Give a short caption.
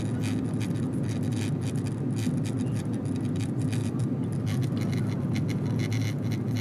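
Steady low cabin noise of an airliner in flight, from the engines and airflow, heard inside the cabin during the descent to landing.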